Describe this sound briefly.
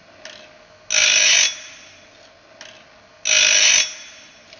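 Woodland Mills RS30 PRO blade sharpener's CBN grinding disc grinding a sawmill bandsaw blade in high-speed mode.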